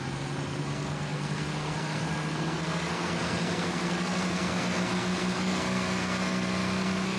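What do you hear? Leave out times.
IH 3688 diesel super stock pulling tractor, 436 cubic inches and turbocharged, revving as it builds boost.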